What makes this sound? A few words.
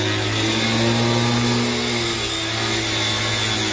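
angle grinder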